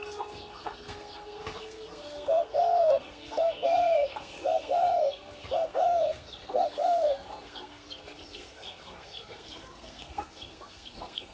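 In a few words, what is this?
dove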